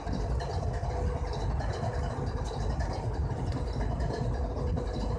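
BNSF GE ES44AC diesel-electric locomotive idling while parked, a steady low rumble with a faint steady whine over it. Its engine is a GEVO-12 V12 diesel.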